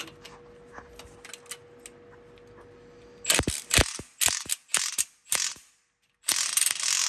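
Cordless impact wrench hammering on a double-nutted head stud of a Detroit Diesel 6-71 to back it out of the block. Several short bursts come about halfway through, then one longer continuous run of about a second and a half near the end.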